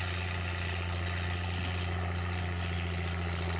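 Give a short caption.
Caterpillar D6 bulldozer's diesel engine running loud and steady while the dozer pushes dirt with its blade.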